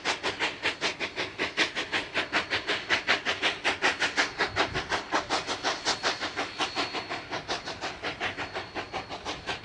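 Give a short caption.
Cumbres & Toltec K-36 No. 484, a narrow-gauge 2-8-2 steam locomotive, working steam with a rapid, even beat of exhaust chuffs. The chuffs fade gradually as the train moves away.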